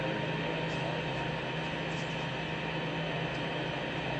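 Steady droning hum with a thin high tone above it, the background machinery noise of an indoor pool hall's ventilation.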